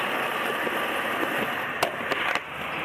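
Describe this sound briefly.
Skateboard wheels rolling steadily over concrete, close and loud.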